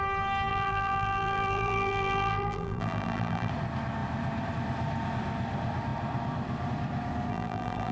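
Diesel locomotive sounding its horn in one long steady blast that cuts off about two and a half seconds in. Its engine then runs on with a rumble as it comes out of a tunnel towards the listener.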